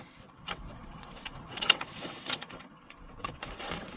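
Plastic wiring connectors and cables being handled and plugged into the back of a car stereo head unit: a scatter of sharp clicks and rattles, the loudest about two seconds in.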